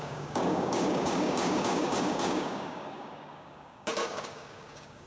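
A run of sharp metal strikes, about three a second, on a Torx bit seated in a plug rivet head in the aluminium wing skin, with a ringing that dies away after them. A brief cluster of clicks comes near the end.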